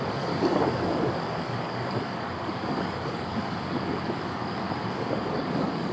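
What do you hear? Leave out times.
Steady outdoor rumble with wind noise on the microphone.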